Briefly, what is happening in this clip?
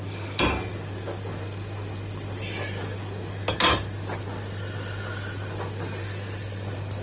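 Pot of mutton stew simmering on the stove with a steady bubbling sizzle, broken by several sharp knocks and clanks from the steel pot and its lid being handled.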